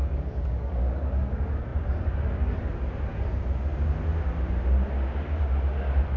Jacksons Ln, Scarborough, UK - olivers mount road racing 2021 ...
bob smith spring cup ... twins group B practice ... luhd pm-01 mics to zoom h5 ...